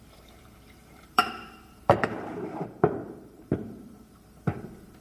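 Five sharp metallic clanks, each ringing briefly: a stainless saucepan knocked against the steel mixing bowl of a stand mixer and set down on the table.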